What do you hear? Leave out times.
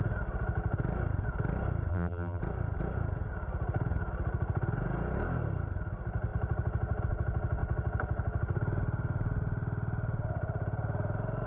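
Bajaj Dominar 400's single-cylinder engine running loudly through its exhaust.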